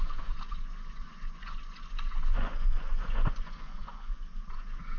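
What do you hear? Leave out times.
Scattered knocks and bumps of someone moving about in a fishing boat at a dock, over a steady low rumble.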